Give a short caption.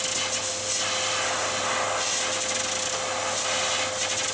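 Compressed-air hand tool running.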